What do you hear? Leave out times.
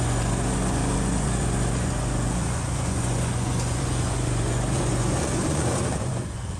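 Side-by-side utility vehicle's engine running as it drives over wet, uneven ground, the engine note stepping up and down with the throttle.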